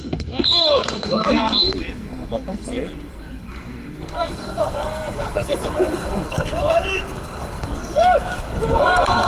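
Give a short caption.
Footballers shouting to each other on the pitch.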